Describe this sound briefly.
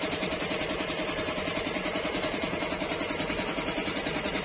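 Belt-driven 1 hp air compressor running steadily.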